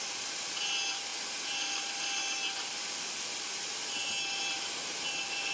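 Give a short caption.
Portable band saw running and cutting a small piece of sheet steel fed by hand, with a steady motor whine under a hiss. A higher rasping sound comes and goes in short spells as the blade bites into the metal.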